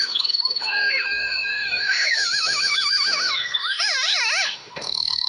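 Several caged songbirds singing at once: overlapping clear whistles, held high notes and warbling trills that wobble up and down in pitch. There is a brief lull about four and a half seconds in.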